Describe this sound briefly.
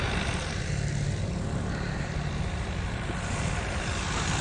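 Heavy engine running steadily and loudly.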